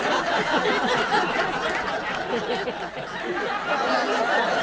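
A seated audience laughing together, many voices overlapping in a steady wash of laughter.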